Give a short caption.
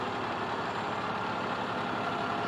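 Paccar PX-6 inline-six diesel of a Peterbilt ramp truck idling steadily while the hydraulic rollback bed is raised.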